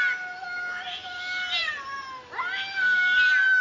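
Two cats in an aggressive standoff, yowling: long drawn-out calls that hold and then bend in pitch. One call runs about two and a half seconds, and a second starts just after.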